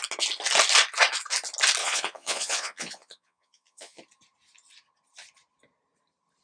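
Foil wrapper of a Topps Star Wars Return of the Jedi Black & White trading card pack crinkling and tearing as it is ripped open by hand, for about three seconds. It then goes much quieter, with a few scattered light rustles and ticks as the cards are slid out and handled.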